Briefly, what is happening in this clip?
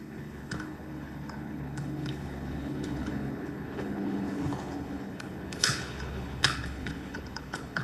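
Precision screwdriver tip prying and scraping inside a plastic Bluetooth speaker housing.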